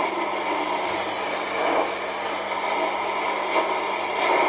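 Hammarlund HQ-100 shortwave receiver's loudspeaker giving out hiss and static between stations as the main tuning knob is turned, with a steady low hum underneath.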